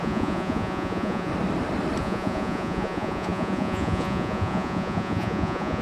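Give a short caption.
Steady rumble of city road traffic.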